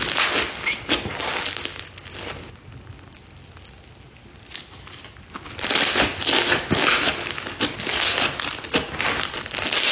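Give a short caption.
Hands kneading, squeezing and stretching glossy slime full of small foam beads.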